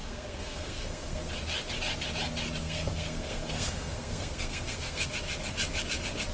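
Paintbrush rubbing poster paint onto hot-pressed watercolour paper in a run of quick back-and-forth strokes, about five a second, starting about a second in and stopping shortly before the end.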